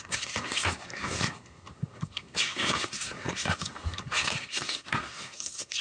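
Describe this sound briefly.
Pages of a K-pop album's photo book being turned by hand, one after another.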